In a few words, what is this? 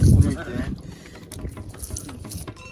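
water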